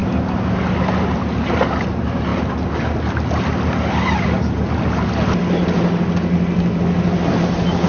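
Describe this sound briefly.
Sailing boat moving over choppy river water: a steady rush of water and wind.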